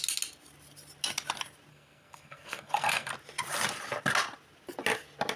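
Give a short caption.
Small hard-plastic toy dishes, cups and play food clicking and clattering against each other as hands sort through a pile of them.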